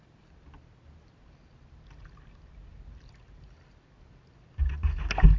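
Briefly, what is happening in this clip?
Water splashing and slapping against an RC speedboat's hull, picked up by a camera on its bow.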